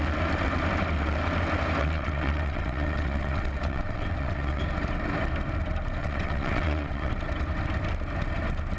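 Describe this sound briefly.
Dirt-track race car's engine running hard and steady, heard through a camera mounted on the car.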